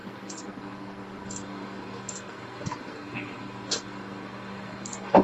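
Several faint, irregular clicks of a computer mouse over near silence, the loudest near the end, with a faint steady low hum beneath.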